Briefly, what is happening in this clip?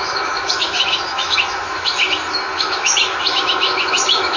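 Small birds chirping in quick, repeated bursts.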